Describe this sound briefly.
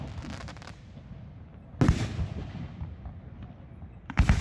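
Aerial fireworks shells bursting overhead in rapid succession.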